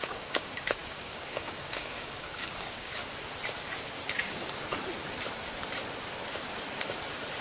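Kitchen knife chopping red chilies on a thick round wooden chopping board: faint, uneven taps of the blade striking the wood, about two to three a second.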